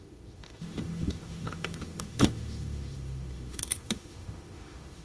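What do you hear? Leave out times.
Sharp metallic clicks and clinks of hand tools and engine parts as the piston is taken off a Shindaiwa 685 chainsaw's crankcase.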